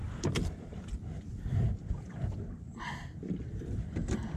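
Wind buffeting the microphone, with a few sharp knocks as a gaffed lingcod is hauled over the gunwale onto the skiff's wooden deck. One knock comes about half a second in, and the loudest comes near the end.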